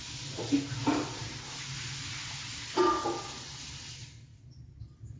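Steady background hiss over a low hum, with a few faint short sounds; the hiss cuts off suddenly about four seconds in, leaving only the hum.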